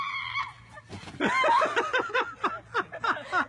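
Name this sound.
laughter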